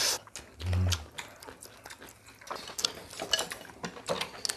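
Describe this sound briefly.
People chewing and biting food during a meal of rice and steamed squid with bean sprouts.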